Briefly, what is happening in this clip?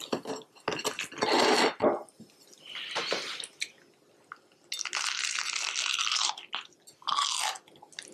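Close-miked eating and drinking: sips of a pale green drink through a straw with the glass handled on a table, and bites and chewing of a toasted sandwich, heard as separate short bursts with quiet pauses between them.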